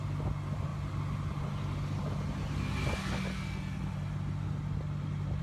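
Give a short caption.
Tuk-tuk's small engine running at a steady pace while riding in the passenger cab, a low even hum with road noise.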